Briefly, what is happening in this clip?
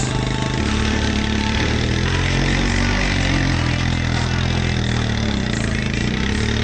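Quad bike engine running under load as it drives through a flooded field.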